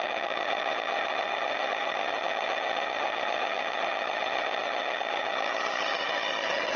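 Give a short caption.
1/14-scale RC wheeled excavator (Lesu ET30H) running: a steady, engine-like drone with a buzzy whine.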